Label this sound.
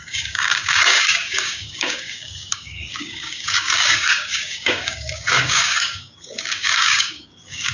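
scissors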